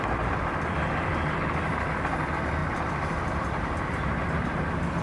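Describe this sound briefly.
Outboard boat motors idling at low speed, a steady low engine rumble.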